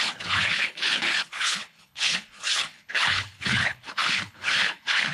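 Plastic-bottomed sliding discs of the PRAEP ProPilot kit scraping back and forth over stone paving under a person's feet as the legs alternate in a plank-position leg drill, about two scrapes a second.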